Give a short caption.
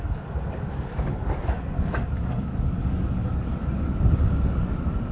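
Wind rumbling on the microphone of a bicycle-mounted camera.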